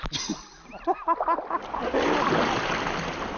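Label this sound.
wind noise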